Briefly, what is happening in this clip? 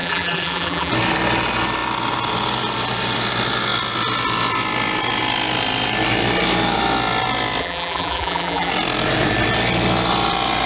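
Table saw cutting dados across an oak plank.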